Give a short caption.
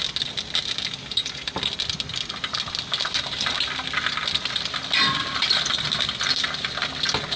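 Hot oil sizzling and crackling in a wok as a batter-coated lotus petal fries.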